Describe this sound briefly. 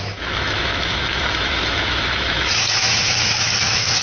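Shiitake mushrooms and diced onion sizzling as they fry in a non-stick wok, stirred with a silicone spatula that gives a few light clicks against the pan.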